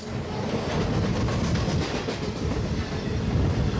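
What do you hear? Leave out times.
Double-stack intermodal freight cars rolling past at speed: a steady, loud run of steel wheels on rail with knocks from the wheels and trucks, and high wheel squeals that come and go.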